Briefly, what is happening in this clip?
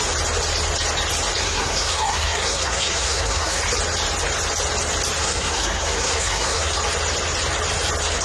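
Aquarium filter running: a steady splash and trickle of water, with a low hum underneath.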